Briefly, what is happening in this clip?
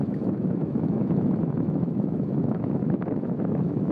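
Loud, steady wind rushing over the microphone on a moving motorbike.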